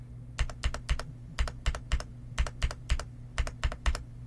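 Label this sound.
mechanical keyboard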